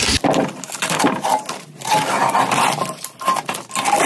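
Blue painter's masking tape being peeled off the edges of a metal tool box and bunched up, heard as faint, irregular tearing and crinkling.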